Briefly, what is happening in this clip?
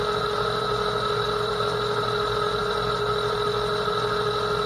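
Metal lathe running under power feed while a CNMG 431 carbide insert turns a bar, giving a steady whine of several pitches over the machine's running noise.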